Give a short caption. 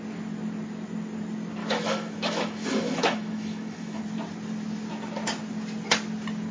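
Clicks and knocks of plating work, utensils against a plate or counter.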